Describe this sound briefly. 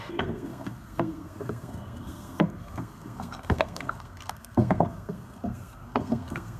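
Wooden spoon stirring soup in a metal saucepan, knocking and scraping irregularly against the pan's sides and bottom as cornflour thickens the soup.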